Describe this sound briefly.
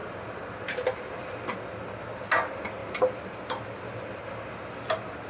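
Eggs being cracked against a stainless steel pan and dropped into oil: a series of sharp taps and shell cracks.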